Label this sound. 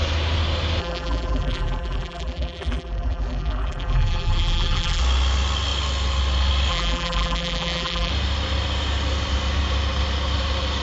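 backhoe engine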